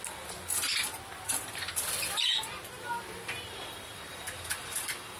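Budgerigars calling in short squawks and chirps. The two loudest calls come about a second and about two seconds in.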